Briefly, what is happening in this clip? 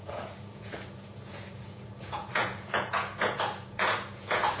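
Table tennis rally: the plastic ball clicking off rubber-faced bats and bouncing on the table.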